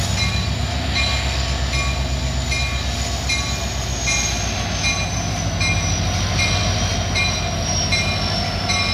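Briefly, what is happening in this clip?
Diesel locomotive hauling a passenger train, approaching slowly: a steady low engine rumble, with a thin high squeal that slowly rises and falls in pitch.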